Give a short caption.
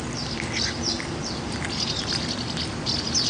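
A cat eating wet food from a plastic tub: rapid, wet chewing and smacking clicks, over a steady low hum.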